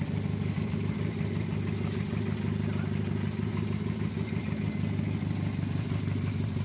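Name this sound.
motorcycle engine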